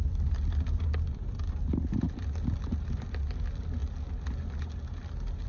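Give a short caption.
Car driving on a wet city street.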